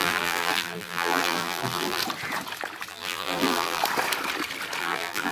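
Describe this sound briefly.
Shallow water splashing and sloshing as a net crowded with live fish is dragged through it, with many small irregular splashes from the fish thrashing in the net.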